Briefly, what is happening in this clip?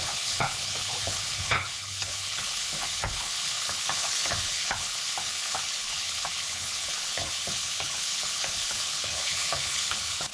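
Chopped tomatoes and onions sizzling in hot oil in a non-stick frying pan, with a wooden spoon clicking and scraping against the pan as they are stirred.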